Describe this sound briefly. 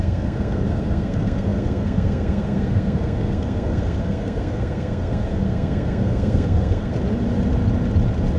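Pontiac Grand Prix's engine and tyre noise heard inside the cabin while driving on a snow-packed road.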